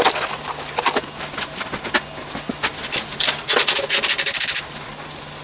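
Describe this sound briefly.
Hand tools and metal parts being worked on an engine's bottom end: scattered metallic clicks, knocks and scraping, with two bursts of rapid ticking.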